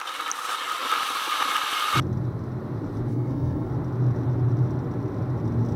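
Road noise inside a moving car's cabin: a steady hiss that cuts off abruptly about one and a half seconds in, giving way to a low, steady rumble, with the hiss briefly returning near the end.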